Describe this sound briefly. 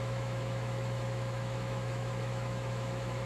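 Hollymatic 4000 mixer grinder's two-speed grind motor and gearbox running steadily at high speed with a strong hum.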